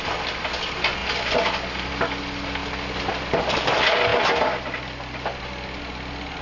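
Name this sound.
excavator loading truck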